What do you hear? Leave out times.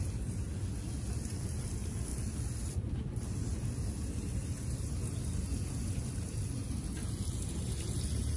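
Water hissing steadily from a hose watering wand's spray nozzle onto potted succulents and their gravel, broken by several brief pauses.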